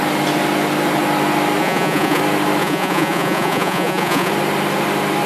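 A steady mechanical hum at a few fixed pitches over an even hiss, unchanging throughout.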